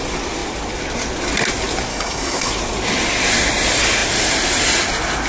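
Sliding knob and stay arm of a cam-latch awning window being moved as the sash swings open: one sharp click about one and a half seconds in and a couple of fainter clicks, over a steady hiss.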